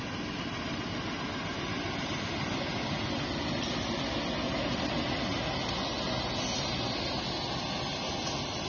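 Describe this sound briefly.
Diesel-electric locomotive of a passenger train approaching and passing close by as it pulls into the station.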